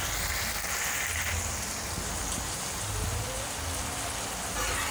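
Tomato and spice masala sizzling gently in oil in a kadai over a low gas flame, a steady fine crackle. Near the end a few sharp clicks as a spatula starts to stir it in the pan.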